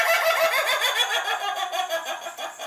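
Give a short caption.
Rooster crowing: a short loud opening note.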